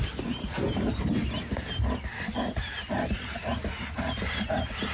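Lion making a rapid run of short, low sounds, about three a second, over a low rumble.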